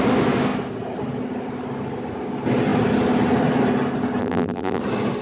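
A steady mechanical hum, with a rushing noise that swells twice: for about a second at the start and again around two and a half seconds in.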